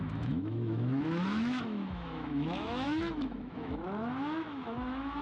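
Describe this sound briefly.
Lamborghini Huracán's 5.2-litre V10 revving up and dropping back over and over while the car spins donuts, its rear tyres squealing as they spin on the asphalt.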